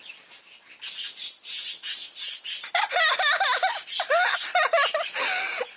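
High-pitched giggling: quick breathy bursts of giggles, then squeaky, wavering laughter from about halfway through.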